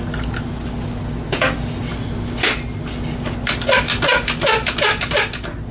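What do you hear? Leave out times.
A quick run of ratcheting clicks from a quick-grip bar clamp being squeezed tight, with scattered handling knocks, over a steady low hum.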